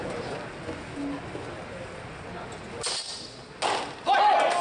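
Steel longsword blades clash about halfway through with a short, high metallic ring, followed by a sharp knock and then loud shouts. Before that there is only a low murmur of voices in a large hall.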